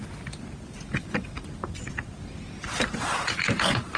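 Light metallic clicks and rattles of bolts and tools being handled on an engine's cylinder head. The clicks are scattered and faint at first, then come thick and louder for about a second near the end.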